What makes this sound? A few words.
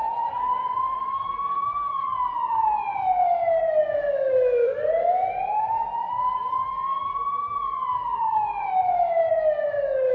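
siren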